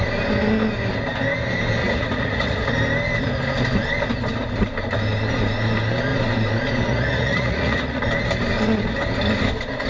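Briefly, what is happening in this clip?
Race car engine under full racing load, heard from inside the cockpit, its pitch climbing and dropping again and again as it is driven hard on a loose dirt track.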